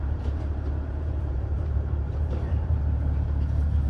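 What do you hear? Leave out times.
Limited express train running, heard from inside the carriage.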